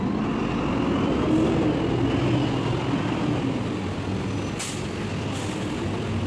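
City bus driving past with its engine running and tyres on the road, loudest about a second or two in. Two short, sharp hisses follow near five seconds in.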